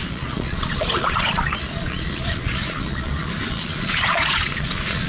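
Shallow floodwater sloshing and splashing as a person wades through it, over a steady low rumble.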